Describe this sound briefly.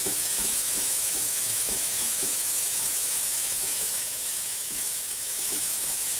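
Ground green-pea filling sizzling in a nonstick frying pan while it is stirred and scraped with a wooden spatula, a steady high hiss with small scrapes.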